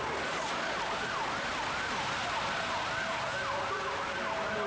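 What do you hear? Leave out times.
Emergency vehicle sirens in traffic.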